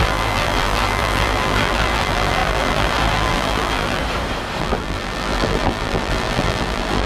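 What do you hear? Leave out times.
Ship's engine-room din from the running B&W two-stroke main diesel engine, turning at about 51 RPM, and the machinery around it: a loud, constant deep rumble with a busy mechanical clatter.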